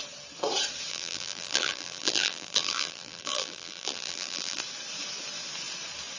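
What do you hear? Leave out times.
Onion and chili sizzling in oil in a frying pan while a utensil stirs them, scraping and clacking against the pan in quick, irregular strokes.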